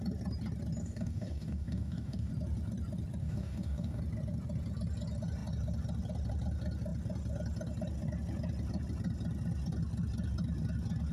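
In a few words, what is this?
motorcycle engine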